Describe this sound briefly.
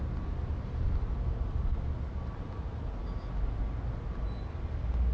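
Outdoor road-traffic noise.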